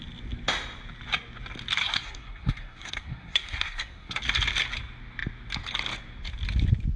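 Aluminium foil crinkling and crackling in irregular bursts as it is peeled back by hand from a baked dish.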